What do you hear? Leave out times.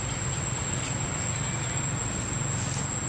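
A steady, high-pitched insect trill that never breaks, over a low background hum, with a few faint short ticks.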